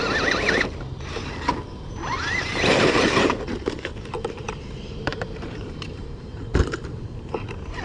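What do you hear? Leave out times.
RC rock crawler with a Tekin brushless motor driving its geared drivetrain in short spurts of throttle, a whine that rises and falls, while its tires and chassis knock and scrape over logs and a shingled ramp. The first part is a quick run of clicks and knocks.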